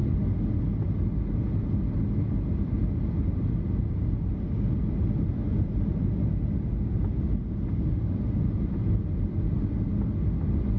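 Steady cabin noise inside a Japan Airlines Boeing 737 on approach: a constant low rumble of its CFM56 engines and the airflow over the fuselage. A faint falling whine comes in near the end.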